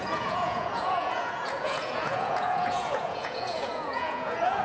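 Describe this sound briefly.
Basketball game in an echoing gym: a ball being dribbled on the hardwood floor, mixed with people talking and calling out throughout.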